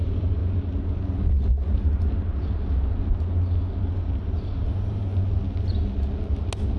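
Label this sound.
wind noise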